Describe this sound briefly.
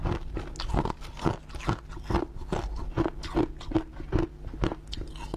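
Hard ice discs being bitten and chewed: rapid, continuous crunching as the ice breaks between the teeth.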